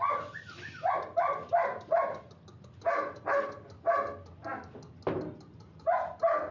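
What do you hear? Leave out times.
A puppy barking.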